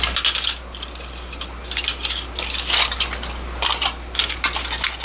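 Pleated foil and paper baking cups crinkling in short bursts as they are pulled apart and pressed into a plastic lunch box.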